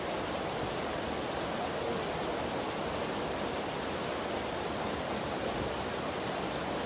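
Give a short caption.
Steady rushing of water from the Vallesinella waterfall and the mountain stream tumbling over rocks below it: an even, hiss-like roar with no breaks or changes.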